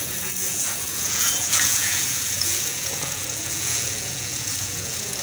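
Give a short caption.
Egg paratha frying in oil on a flat griddle pan: a steady sizzle.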